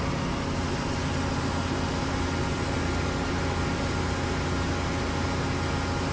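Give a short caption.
A combine harvester unloading grain through its auger into a steel trailer, with heavy engines running. It is a steady low engine hum under an even hiss of pouring grain.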